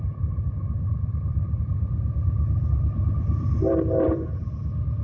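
A CSX freight train's diesel locomotives rumble steadily. About four seconds in, a locomotive horn sounds two short blasts in quick succession.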